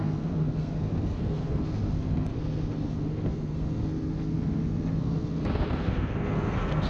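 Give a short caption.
Sea-Doo GTX personal watercraft running at speed: a steady engine drone under rushing water and wind buffeting the microphone, the rush swelling and easing a few times.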